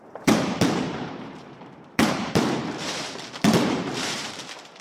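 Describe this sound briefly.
Aerial fireworks bursting in the sky.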